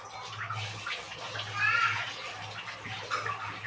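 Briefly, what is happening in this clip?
Water running into a steel cooking pot, filling it for steaming, over a low steady hum.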